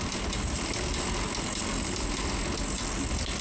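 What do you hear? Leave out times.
German mantle clock movement ticking faintly and steadily as its escape wheel and pallets run, the pallets being the part that the repairer suspects sit too deep in the escape wheel and make the clock stop.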